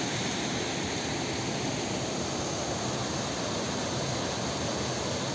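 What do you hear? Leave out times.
Waterfall: water falling and splashing in a steady, unbroken rush.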